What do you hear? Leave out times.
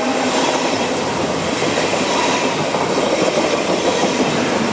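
SBB electric passenger train passing close by at speed. It grows louder as it approaches.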